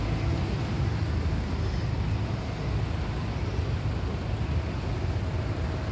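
Steady low rumble of road traffic and cars idling in a queue, with a constant hiss over it.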